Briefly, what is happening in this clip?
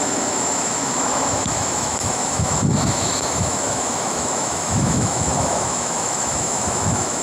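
Steady high-pitched chirring of crickets.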